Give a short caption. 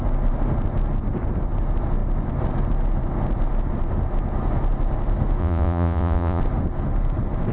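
Vehicle engine and exhaust droning steadily at highway cruising speed, with tyre and road noise, heard from inside the cab.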